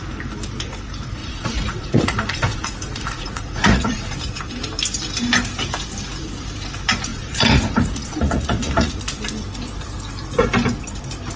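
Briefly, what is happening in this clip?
An egg frying in oil in a non-stick pan, with faint scattered crackles and pops, among the clicks and knocks of kitchen handling as a glass lid is set on the pan.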